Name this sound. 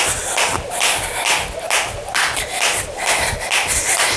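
jump rope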